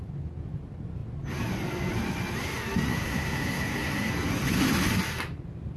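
Cordless drill running for about four seconds, its twist bit boring into a cast epoxy resin jewel, with a steady whine that gets louder just before it stops. A short click comes before the drilling and another after it.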